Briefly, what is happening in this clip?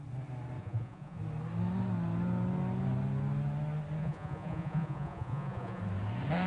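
Group N Vauxhall Astra GSi rally car's four-cylinder engine revving hard at speed, the note climbing and dropping again and again through gear changes.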